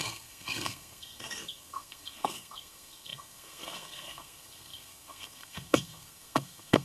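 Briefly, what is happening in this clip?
Hand hoe digging into hard-packed dirt.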